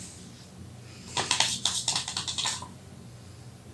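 Paintbrush dabbing and scrubbing on watercolour paper: a quick run of scratchy strokes, about ten a second, lasting just over a second in the middle, over a faint steady room hum.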